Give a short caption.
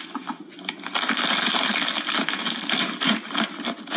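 Crinkling and rustling of a bag of hot Cheetos being handled, in two long stretches with many small crackles.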